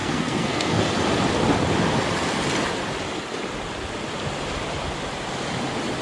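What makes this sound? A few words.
ocean waves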